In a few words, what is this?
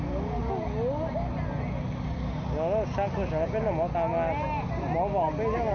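speech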